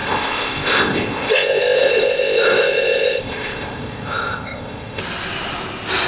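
A telephone ringing once: a single warbling ring about two seconds long, starting about one and a half seconds in.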